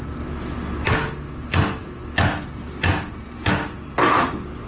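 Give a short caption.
Hammer blows on metal, used to work loose a stuck part on a scrap generator engine.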